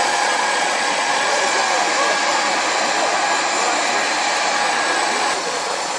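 Parked aircraft's turbine engine running: a steady rushing noise with a constant high whine, dipping slightly about five seconds in.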